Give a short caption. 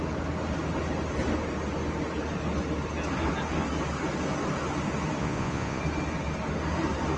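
Cabin noise of an old bus on the move: the engine's steady low drone mixed with road and body noise.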